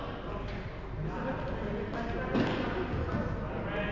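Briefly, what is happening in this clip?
A futsal ball being kicked and bouncing on a hard sports-hall floor, with players shouting and calling across the echoing hall.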